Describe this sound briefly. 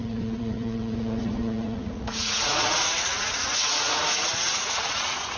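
Electric tethered model helicopter's rotor and motor humming with a steady pitch.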